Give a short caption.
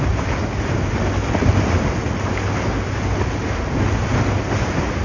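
Wind buffeting the microphone as a steady, fluctuating low rumble, with choppy river water lapping beneath it.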